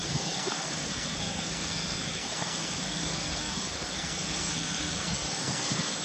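Steady rushing outdoor background noise with a faint low hum, broken by a few soft clicks.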